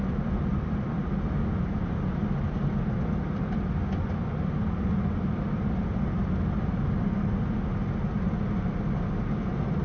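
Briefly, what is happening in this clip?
1980s furnace blower motor running steadily with a low hum, still shaking somewhat on its cracked mounting bracket, which has been steadied with two added screws.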